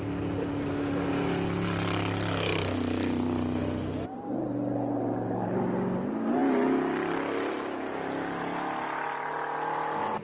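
1949 Cadillac 62 Coupe racing car's engine running hard as it climbs past under load, with a sudden change in the sound about four and a half seconds in where two recordings are joined.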